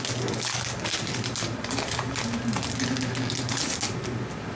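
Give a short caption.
Foil Yu-Gi-Oh! booster pack being crinkled and torn open by hand.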